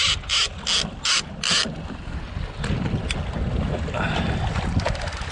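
Clicker on a conventional fishing reel ratcheting in five short bursts as line is pulled off the spool by hand, followed by a steady low rumble with a few faint clicks.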